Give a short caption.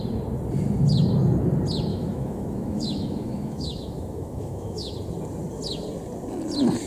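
The jet engines of a departing easyJet Airbus A319 make a low rumble that fades as the aircraft climbs away.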